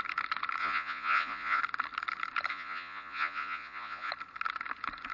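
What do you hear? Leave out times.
Raindrops tapping steadily on the bike-mounted camera's housing over muffled wind and tyre noise from a motorcycle riding through rain on wet streets.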